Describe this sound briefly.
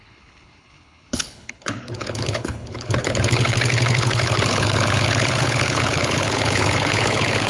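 Automatic awning sewing machine with a Dürkopp Adler M-Type industrial sewing head.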